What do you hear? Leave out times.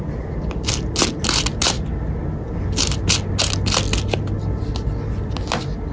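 Nickels clinking against one another as fingers spread out and pick through a roll of coins.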